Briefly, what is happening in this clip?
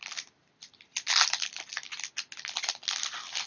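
Clear plastic wrapper on a pack of trading cards crinkling and tearing in irregular crackling bursts as it is pulled open by hand.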